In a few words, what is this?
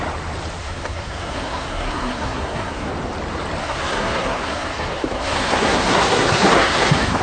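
ocean waves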